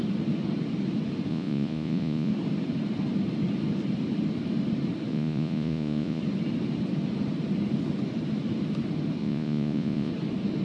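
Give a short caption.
Airbus A330-300 cabin noise during the descent to land: a steady low drone of the jet engines and airflow over the fuselage, heard from inside the cabin.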